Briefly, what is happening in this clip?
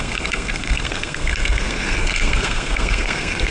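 Double-bladed kayak paddle working the water: scattered drips and small splashes from the blades, with a steady watery hiss. Low wind rumble on the microphone underneath.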